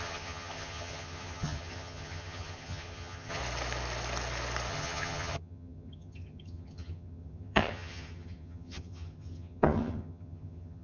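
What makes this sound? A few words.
frying pan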